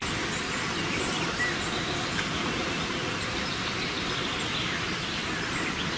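Steady hissing background noise with a few faint short chirps, starting abruptly after a brief dropout.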